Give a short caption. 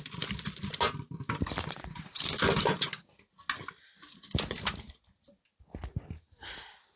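Metal cooking pots and lids being handled.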